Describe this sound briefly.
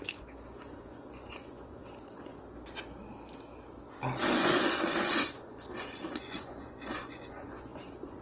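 Close-miked eating of chewy noodles.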